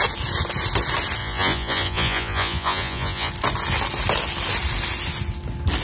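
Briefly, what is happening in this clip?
Pink tissue paper crinkling, rustling and tearing as it is pulled off a wrapped package by hand, in a dense run of irregular crackles.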